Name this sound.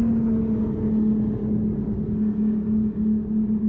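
motorboat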